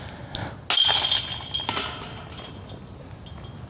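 A disc striking the metal chains of a disc golf basket: one sharp metallic clink about a second in, with a jingling ring that dies away over about a second.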